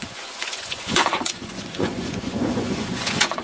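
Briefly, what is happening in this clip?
Cold Steel Trail Boss axe chopping into a 3-inch dead branch.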